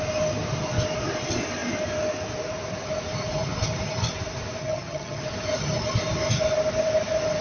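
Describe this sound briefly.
Passenger train coaches rolling past along a station platform.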